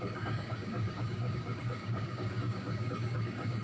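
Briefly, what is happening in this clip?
A steady low hum, with the faint scratch of a marker writing on a whiteboard.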